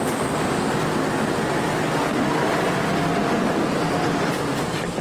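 A WWII DUKW amphibious truck running steadily under way on land, heard from inside its open cab: engine and drivetrain noise with a few light knocks. Its propeller is out of gear after the vehicle has climbed out of the water.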